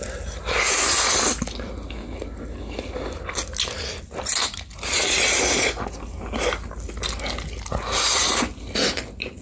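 People slurping spicy instant ramen noodles from chopsticks in several long, noisy slurps a few seconds apart, with chewing between.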